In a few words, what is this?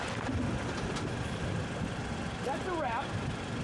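car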